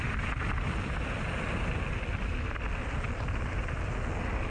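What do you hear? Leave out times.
Mountain bike rolling fast downhill on a dirt and gravel trail: steady tyre rumble and gravel noise, with wind buffeting the microphone.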